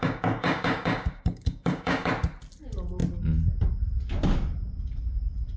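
Kitchen knife rapidly chopping small raw octopus (nakji) on a wooden cutting board, about six strokes a second, for tangtangi; the chopping stops about two and a half seconds in.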